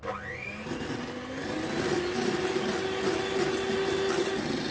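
Electric hand mixer with twin wire beaters whipping chilled cream in a glass bowl. The motor starts with a whine that rises in pitch and gets louder over the first two seconds, then runs at a steady high speed. The cream is partway whipped, just beginning to turn fluffy.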